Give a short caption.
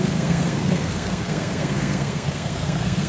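Diesel engine of an Eicher water tanker truck idling, a steady low hum over general street noise.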